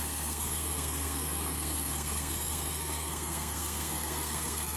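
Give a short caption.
Shantui SD22 crawler bulldozer's diesel engine running steadily under load as the dozer pushes topsoil with its blade.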